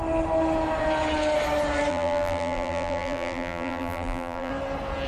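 A steady engine drone whose pitch sinks slowly, over a low rumbling hiss.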